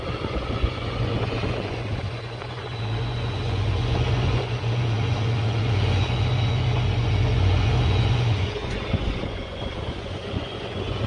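Fishing boat's engine running steadily while the boat is underway, a strong low hum over the rush of water along the hull. The hum drops away about eight and a half seconds in.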